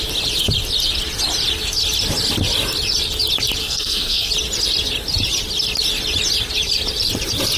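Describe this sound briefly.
Outdoor birds chirping steadily in a dense chorus, with a few sharp knocks of a large knife chopping beef on a wooden cutting board.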